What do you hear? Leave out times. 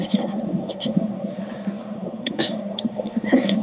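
Felt-tip marker scratching across kraft paper in short shading strokes.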